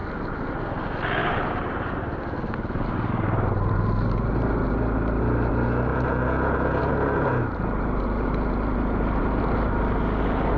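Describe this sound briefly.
Motorcycle engine pulling uphill through slush.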